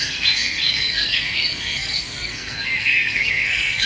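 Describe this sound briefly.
Many wild birds chirping and calling at once, a dense chorus of short chirps and trills with a thin steady high tone behind them.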